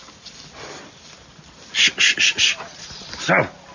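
A person calling a calf with hushing sounds: four quick hissing 'ch' calls about two seconds in, then one drawn-out call falling in pitch near the end.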